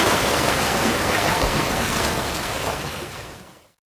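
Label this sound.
sea water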